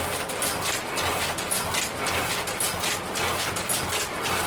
Sound effects > Other mechanisms, engines, machines
PERCUSIVA - IMPRENTA EN GALERiA CENTRO - LIMA - PERU
A printing machine in a percussion pattern. Recorded with a Tascam DR 40.